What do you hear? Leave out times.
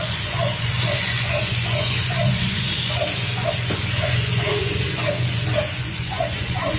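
Shrimp sizzling as they are dropped into hot butter with onions and garlic and stirred in the pan.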